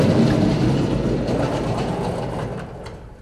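Vertical sliding chalkboard panels being moved in their frame: a rolling rumble with light rattles, loudest at the start and fading away toward the end.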